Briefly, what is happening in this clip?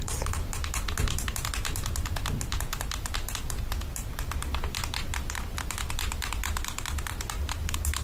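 Long fake acrylic nails tapping rapidly on the pink plastic cap of a heat protector bottle: a fast, steady patter of small clicks with a few brief pauses.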